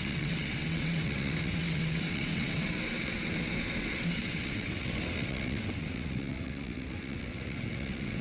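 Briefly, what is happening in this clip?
Honda CBR125's single-cylinder four-stroke engine running hard at high revs at speed.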